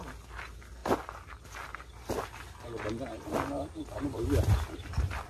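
Footsteps and brushing on an overgrown path, heard as a few sharp knocks about a second apart, with low handling rumble on the microphone near the end and some quiet talk.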